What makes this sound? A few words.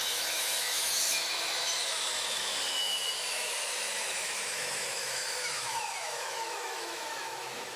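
miter saw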